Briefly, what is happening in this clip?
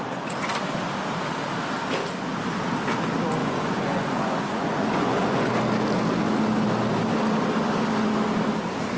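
Motor vehicle and road noise: a steady rush with a low engine hum, and a few sharp clicks and knocks scattered through it.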